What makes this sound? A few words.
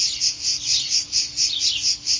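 insects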